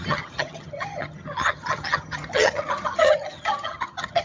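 Giggling and laughing in short, choppy bursts.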